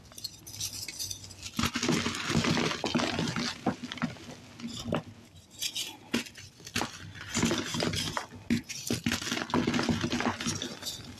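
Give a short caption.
Dyed and reformed gym chalk crushed and crumbled by hand: irregular crunches and crackles of breaking chalk, with hard fragments clicking against one another.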